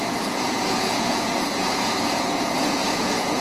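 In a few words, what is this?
film projector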